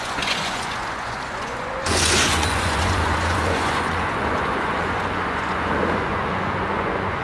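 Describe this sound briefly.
Mountain bike riding a dirt-jump trail.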